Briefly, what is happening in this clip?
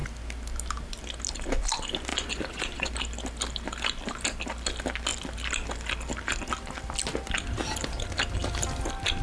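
Close-miked eating of spicy noodles and bean sprouts.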